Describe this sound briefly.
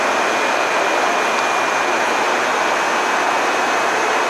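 Steady, even hissing noise with a faint, steady high whine running through it; no train passes.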